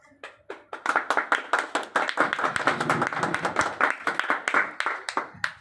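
A small group of people clapping their hands, a few scattered claps breaking into steady applause about half a second in and dying away near the end.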